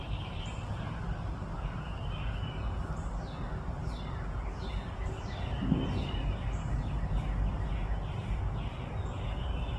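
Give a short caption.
Birds calling in the trees: clusters of quick chirps coming in short runs.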